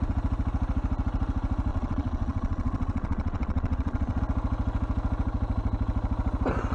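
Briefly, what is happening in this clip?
Suzuki DR650's single-cylinder engine running steadily at low revs.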